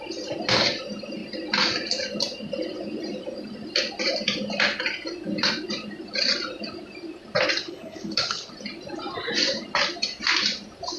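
A hand turning and mixing whole raw fish in a plastic basin: faint, scattered wet slaps and clicks of fish against fish and the basin's sides.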